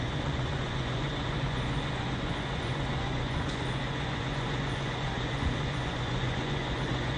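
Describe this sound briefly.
Steady drone of distant road traffic, with a constant low hum running under it.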